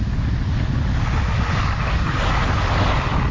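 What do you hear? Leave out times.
Wind buffeting the microphone of a skier's camera during a descent, a steady low rumble.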